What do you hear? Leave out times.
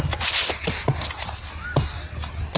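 Sugarcane stalks being chopped into planting setts with a sickle.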